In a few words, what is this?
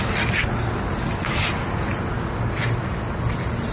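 car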